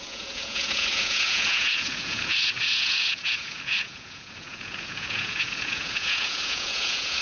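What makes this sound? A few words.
skis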